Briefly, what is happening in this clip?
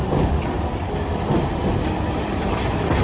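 Hiroshima Electric Railway 1900-series streetcar rolling past, its wheels clacking over the track with a string of knocks.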